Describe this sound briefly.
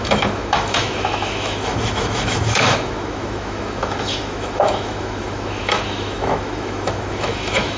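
Cleaning the inside of a refrigerator door: wet cloth rubbing, with scattered light knocks and clicks against the plastic door shelves.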